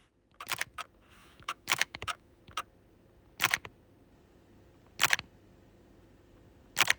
Sound effects > Other mechanisms, engines, machines
Fujifilm x-t3 shutter sounds. I made the recording myself on an iPhone 12